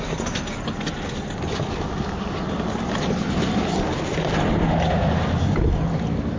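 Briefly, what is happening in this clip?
A canoe being unstrapped from a vehicle and set down: tie-down strap hooks and buckles clinking.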